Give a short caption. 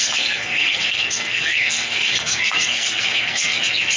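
Budgerigars chattering, a continuous stream of overlapping chirps and squawks.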